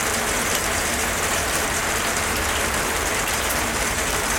Soundscapes > Nature
ORTF Stereo with 2 x Lewitt LCT540S and Zoom F3 First Autumn Rain in the western algarve on a terrace with corrugated sheet roof, wood ground surrounded by plants and trees in an rural area